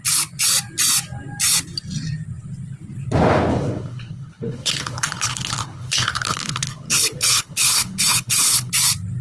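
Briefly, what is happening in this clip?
Aerosol spray-paint can giving many short hissing bursts in quick groups of three to six, laying a black top coat onto a mountain bike brake lever.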